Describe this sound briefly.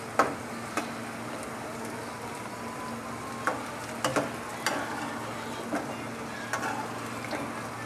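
Bitter gourd pieces and slit green chillies sizzling as they fry in hot oil in an aluminium karahi, with a slotted metal spatula scraping and clicking against the pan as they are stirred.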